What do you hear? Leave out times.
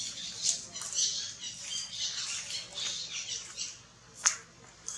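Infant macaque making short, high-pitched squeaks in irregular bursts.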